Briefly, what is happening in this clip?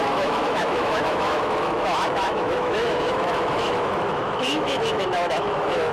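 A woman talking, her words muffled under loud, steady noise.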